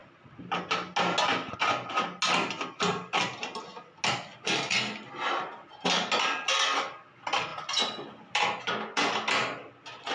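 Hand metal snips cutting white-painted sheet-metal gutter flashing: a rapid run of crisp metallic snips, about two to three a second, with a short pause near the end before one last cut.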